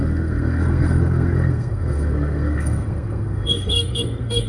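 TVS Raider 125's single-cylinder engine running at low road speed with wind and road noise; the engine note drops about three seconds in. Near the end a vehicle horn toots about five times in quick succession.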